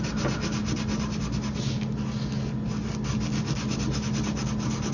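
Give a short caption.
Wax crayon scribbling on paper: rapid back-and-forth strokes as an area is coloured in.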